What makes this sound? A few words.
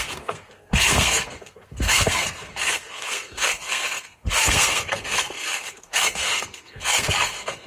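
rubbing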